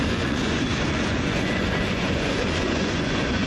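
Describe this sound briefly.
Freight train cars rolling steadily past, a continuous rumble with the clatter of steel wheels over the rail joints.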